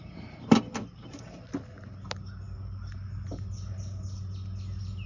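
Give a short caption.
Sharp clicks of wire terminals being handled and pushed onto the replacement ignition coil.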